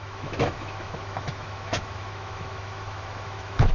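Steady low hum inside a parked business jet's cockpit with its electrics powered and the engines not yet running, broken by a few sharp clicks and a heavy thump near the end.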